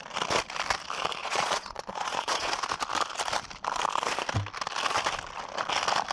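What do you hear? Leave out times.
Footsteps crunching over rough, rubbly cooled lava rock, a crunch with each step one after another.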